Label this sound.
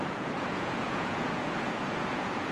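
waterfall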